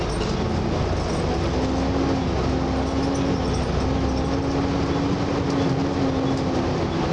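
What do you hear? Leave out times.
Volvo B7TL double-decker bus under way, heard from inside the upper deck: a loud vacuum-cleaner-like 'hoover' whine over the engine drone and road noise, its pitch rising and falling several times as the bus changes speed.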